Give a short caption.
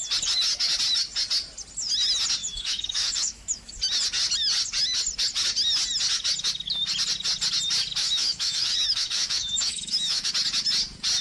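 A flock of birds squawking and chattering in the trees: a loud, dense, unbroken din of high, wavering calls.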